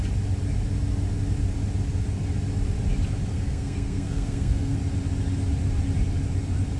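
Steady low rumble of a vehicle running at speed, heard from inside the cabin, with a faint steady hum over it.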